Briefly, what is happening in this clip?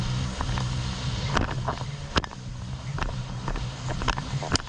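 Jet ski engine running at speed, a steady pitched drone.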